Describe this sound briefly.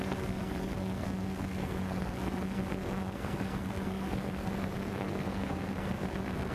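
DJI Phantom quadcopter's electric motors and propellers buzzing steadily, recorded close up by the camera it carries, with wind noise on the microphone. The hum's pitch shifts a few times as the drone manoeuvres.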